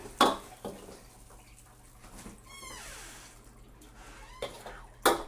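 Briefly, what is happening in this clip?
A metal ladle scraping and clanking against a wok as stir-fried noodles are scooped out and served, in irregular sharp clinks and scrapes.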